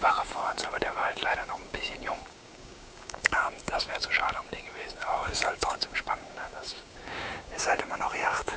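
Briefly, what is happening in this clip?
Whispered speech: a man talking in a whisper, in short phrases with brief pauses.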